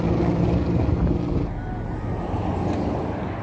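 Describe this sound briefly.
Race traffic on the road.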